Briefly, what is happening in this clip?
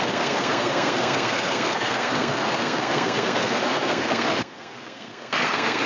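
Shallow rocky stream running over a small rock ledge and through riffles: a loud, steady rush of water.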